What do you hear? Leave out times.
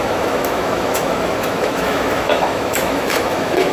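Mouth sounds of chewing food: soft irregular clicks and smacks, a dozen or so, over a steady background hiss of room noise.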